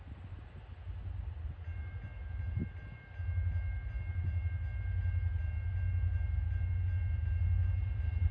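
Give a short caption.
Diesel locomotive 2054 hauling a TasRail coal train on approach. Its engine's deep rumble grows steadily louder as it nears.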